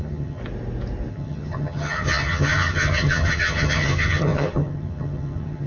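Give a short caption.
Wire whisk stirring butter sauce in a frying pan.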